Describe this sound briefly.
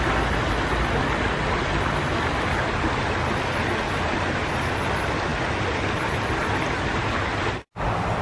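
Shallow river flowing over a pebbly bed, a steady rushing of water.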